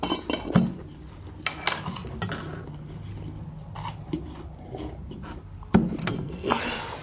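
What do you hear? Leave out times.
Two people chewing and crunching mouthfuls of crisp cheese ball snacks, with many small crackling bites.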